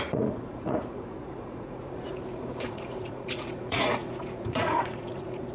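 Metal spoon knocking and scraping against a metal pan as bay leaves are worked into a simmering stew: several short clinks and knocks spread out, over a faint steady hum.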